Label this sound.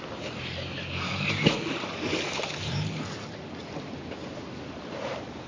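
metal object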